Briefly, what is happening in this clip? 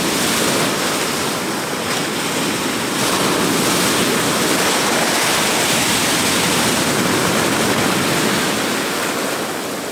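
Surf breaking on a pebble beach: a steady rush of waves that swells and eases several times.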